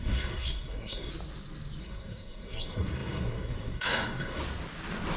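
Birds chirping, a few short rising calls in the first three seconds, over a low rumble. A sudden sharp knock about four seconds in.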